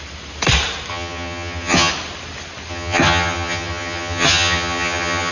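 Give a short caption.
Wood being chopped.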